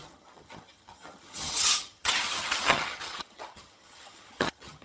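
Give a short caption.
A heavy cloth sofa cover rustling and flapping as it is shaken out and dragged over a sofa, in a string of swishes.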